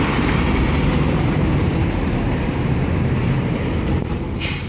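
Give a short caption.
City bus engine running as the bus drives past, amid street traffic.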